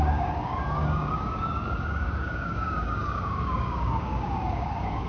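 Emergency vehicle siren in a slow wail: its pitch falls, rises for about two seconds, falls again over about two and a half seconds, then starts rising again near the end, over the low rumble of street traffic.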